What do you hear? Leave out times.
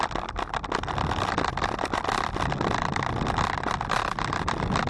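Steady rushing noise of a bicycle ride picked up by the camera's microphone: wind and rolling-tyre noise, with no break.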